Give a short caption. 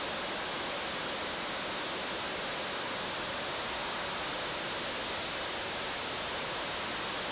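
Small turbojet engine with a see-through combustion casing running at high throttle.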